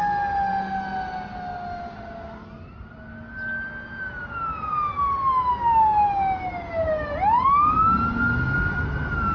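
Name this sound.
siren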